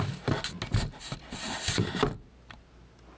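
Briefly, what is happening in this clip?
Close handling noise.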